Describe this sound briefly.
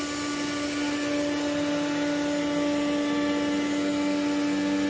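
CNC woodworking machine running with a steady whine, its pitch holding level.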